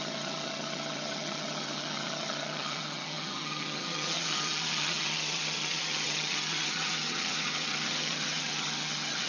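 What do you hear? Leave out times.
Generac XG8000E portable generator's single-cylinder engine running steadily inside its shed enclosure, warmed up and carrying a light load, probably under a third of its capacity.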